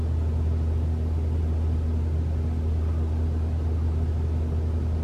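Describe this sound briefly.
2021 Toyota RAV4 Prime's heat pump humming steadily in EV mode, with the cabin fan blowing, heard inside the cabin. It is the normal hum, without the abnormal heat-pump noise the owner is trying to reproduce.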